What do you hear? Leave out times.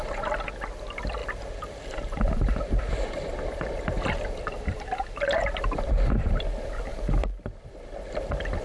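Muffled underwater sound from a submerged camera: water churning and gurgling against it over a low steady rumble, in irregular surges.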